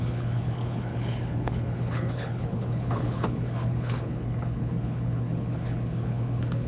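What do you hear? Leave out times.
Snap-off utility knife blade drawn down along a metal straightedge, double-cutting through two overlapping layers of vinyl wallpaper, heard as a few faint scrapes and clicks. A steady low hum runs underneath and is the loudest sound.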